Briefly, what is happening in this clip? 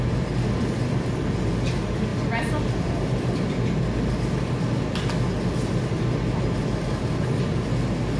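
Steady low mechanical rumble with a constant hum. A few faint short squeaks and clicks come through it now and then.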